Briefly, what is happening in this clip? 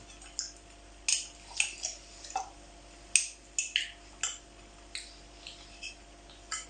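A metal fork clinking and scraping against a glass jar as beans are scooped out onto a plate.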